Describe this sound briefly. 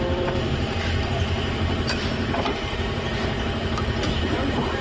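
A steady low rumble with sharp metallic clicks and knocks scattered through it, from hands working the drive belt and pulleys of an engine that is switched off.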